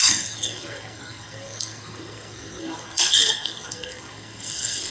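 Metal spoon clinking against a plate while scooping rice and beef: two sharp clinks about three seconds apart, with a fainter tap between them.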